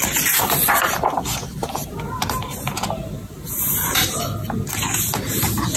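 Paper pages of a large softcover workbook being turned by hand: soft rustling and flapping of the sheets, loudest about half a second in, with another page turning near the end.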